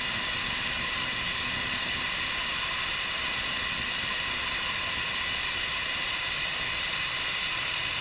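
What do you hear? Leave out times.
Bell 430 helicopter's twin turboshaft engines and rotor running steadily: a constant high turbine whine over a broad rushing noise.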